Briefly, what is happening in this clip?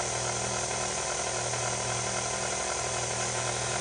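Pink tilt-head stand mixer running steadily with its whisk beating meringue for macaron shells.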